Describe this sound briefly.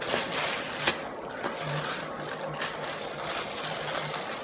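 Thin plastic shopping bag crinkling and rustling under hands pressing and rounding a disc of corn arepa dough, with a few sharper crackles. A faint low hum sits underneath.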